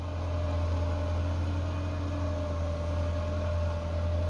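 Massey Ferguson 375 tractor's 1995 Perkins four-cylinder diesel engine running at a steady pace under load, dragging an iron leveler through flooded mud.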